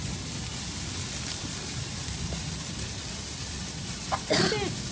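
Lit sparkler fizzing with a faint, steady hiss. About four and a half seconds in, a brief voice sound breaks in.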